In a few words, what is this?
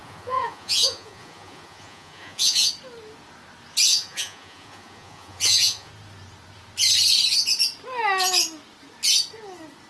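bird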